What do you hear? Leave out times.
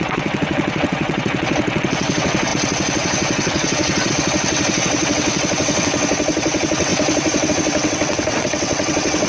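Homemade table circular saw ripping coconut-wood planks, its motor running steadily under the cut.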